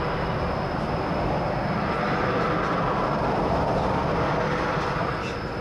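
A vehicle passing: a broad rushing noise that swells to a peak about halfway through and fades away toward the end, over a steady high tone.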